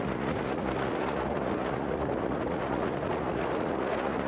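Strong wind buffeting the microphone in a steady rumble, mixed with the wash of North Sea surf breaking on the shore.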